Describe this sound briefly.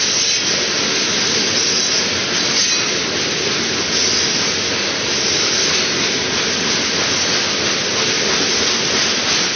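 Covered hopper cars of a long freight train rolling past close by: a loud, steady rumble and rattle of steel wheels on rail.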